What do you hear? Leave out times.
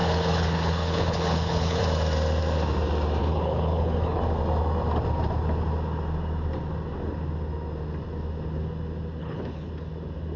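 Bobcat T300 compact track loader's diesel engine running under load as it pushes fill.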